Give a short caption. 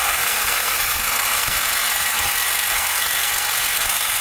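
Reciprocating saw with a carbide-toothed blade running steadily, sawing through a rusted steel leaf-spring U-bolt.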